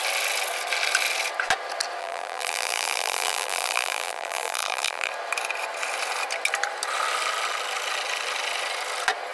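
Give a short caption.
Hand sanding of a stained wooden cabinet top with sandpaper on a sanding block, a dry rasping hiss in uneven strokes, to take off gel stain that went on blotchy.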